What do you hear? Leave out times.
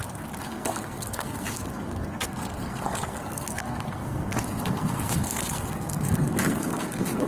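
Hooked stingray splashing at the water's surface as it is pulled in on a line, a scatter of short sharp splashes over a steady wash of background noise.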